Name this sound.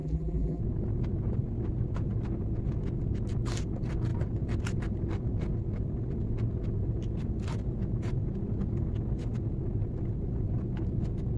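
eating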